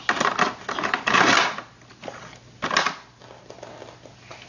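Small plastic toy figures being handled and set down on a wooden floor: scattered clicks and rustles, with one sharp knock about three seconds in.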